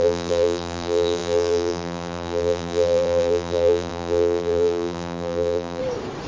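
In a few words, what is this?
pigeon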